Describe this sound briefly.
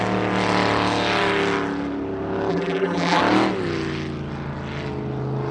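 Jet sprint boat engine running hard, its revs rising and falling again and again as the driver gets off and back on the throttle.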